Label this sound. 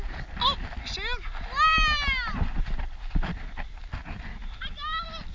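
child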